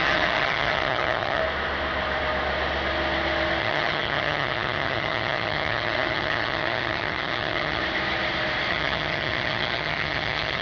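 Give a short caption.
Taiwan Railway R100-class diesel-electric locomotive R121 pulling a Fu-Hsing train out of the station.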